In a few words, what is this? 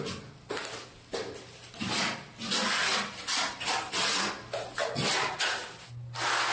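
trowel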